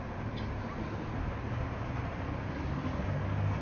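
Steady low background rumble and hiss, growing slightly louder toward the end, with a couple of faint clicks.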